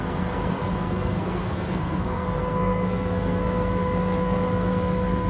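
Fire engine's diesel engine running its fire pump at pumping RPM: a steady engine drone with a steady pump whine, a little louder about halfway through.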